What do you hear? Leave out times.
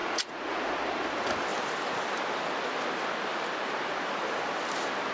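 A steady rushing noise throughout, broken by a few single sharp knocks.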